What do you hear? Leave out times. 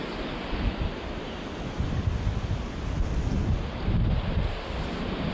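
Wind buffeting the microphone over the steady rush of a shallow, rocky river, swelling and easing in uneven gusts.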